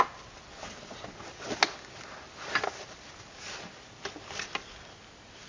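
A backpack being handled while a hatchet is stowed on it and the pack is worked over: half a dozen sharp clicks and knocks with soft fabric rustles between them.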